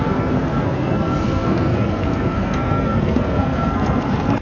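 Loud, steady vehicle travel noise: a dense rumble and hiss with a thin steady whine over it. It cuts off abruptly near the end.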